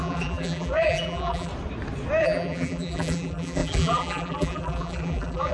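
Dodgeballs bouncing and smacking on a hard court: a few sharp hits in the second half, the loudest about four seconds in. Before them come three short shouted calls.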